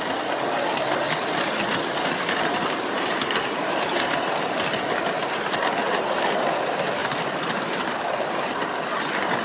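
Small ride-on passenger train running along its track: a steady running noise with a rapid, irregular light clicking from the wheels on the rails.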